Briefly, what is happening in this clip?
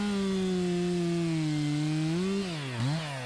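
Gas chainsaw running at high revs cutting up a downed pine tree, its pitch dipping and rising several times in the cut.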